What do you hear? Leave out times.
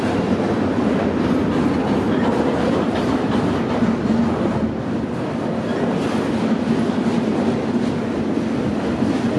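Freight cars carrying green trash containers rolling past at just above walking speed: a steady rumble of steel wheels on rail, with occasional light clicks.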